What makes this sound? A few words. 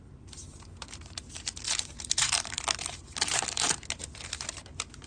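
card pack wrapper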